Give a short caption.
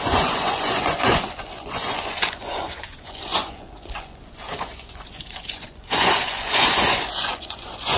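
Thin disposable plastic gloves crinkling and rustling as they are peeled off greasy hands.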